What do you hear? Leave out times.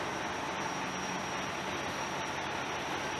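Steady din of idling emergency-vehicle engines and traffic, with a faint high steady whine.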